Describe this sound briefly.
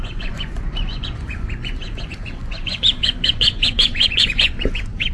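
Ducklings peeping.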